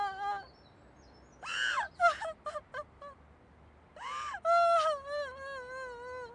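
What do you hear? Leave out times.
A young woman crying aloud, sobbing in three long wailing bouts whose pitch wavers and falls, with short catches of breath between them.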